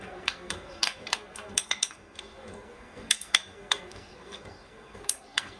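Metal spoon clinking and tapping irregularly against a small stainless steel saucepan as thick honey is scraped into it.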